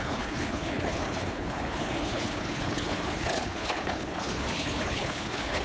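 Liebherr demolition excavator at work: its diesel engine and hydraulics run steadily while the jaw attachment crushes and tears reinforced concrete, with a continuous crackle of crumbling and falling rubble.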